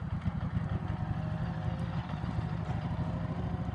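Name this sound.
motorcycle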